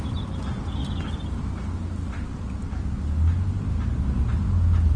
Clooncoul, Co. Clare, Ireland - binaural recording demonstration, Co. Clare, Ireland
demonstration binaural recording method